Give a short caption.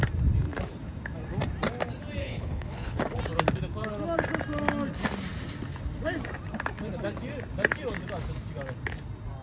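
Voices of baseball players calling out across the field, not close to the microphone, with a few sharp knocks.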